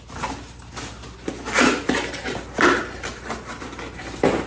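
Cardboard packaging handled during an unboxing: three short knocks and scuffs, the loudest about three seconds in.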